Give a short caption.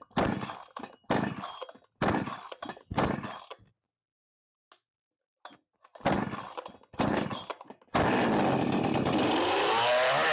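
West 628 two-stroke chainsaw, new and freshly fuelled, pull-started on choke for its first start: about eight yanks of the starter cord.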